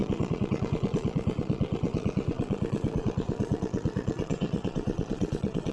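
Small boat's engine running at slow trolling speed with a steady, even pulse of about nine beats a second.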